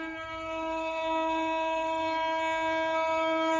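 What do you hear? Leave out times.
Indian Railways EMU local train's horn sounding one long, steady blast as the train approaches.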